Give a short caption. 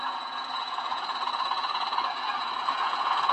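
DCC sound from two Bachmann OO gauge Class 20 model locomotives, each with a LokSound 5 decoder and a pair of 20x20x7 mm megabass speakers, playing a Class 20 English Electric diesel engine running under power.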